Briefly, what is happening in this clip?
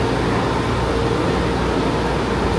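São Paulo Metro train running in the station.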